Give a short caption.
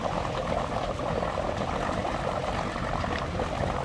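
Boat engine running steadily at slow speed, with water churning and sloshing.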